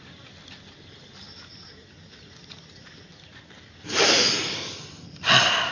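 Two sudden, loud hissing rushes of air, the first about four seconds in and fading over about a second, the second about a second later, over a quiet background.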